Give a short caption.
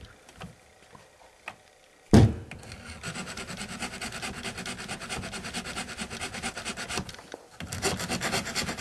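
Small DC electric motor driving a 3D-printed plastic gear train, the gear teeth meshing with a steady rasp while the motor is held against the gears by hand.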